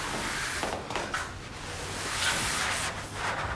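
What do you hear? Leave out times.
Chalkboard eraser rubbed across a blackboard in several strokes: a soft, scratchy wiping that swells and fades.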